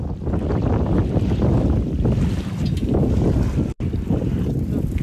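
Strong wind buffeting the microphone by choppy lake water, a heavy low rumble with small waves washing onto a gravel shore beneath it. The sound drops out for a moment about two-thirds of the way in.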